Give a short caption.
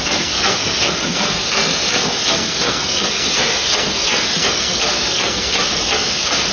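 Steam locomotive working a train.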